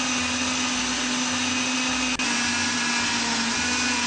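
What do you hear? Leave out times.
Electric countertop blender running steadily, grinding chopped onion, tomato, green chilli and garlic into a wet paste for curry gravy: a steady motor hum under the rush of the blades.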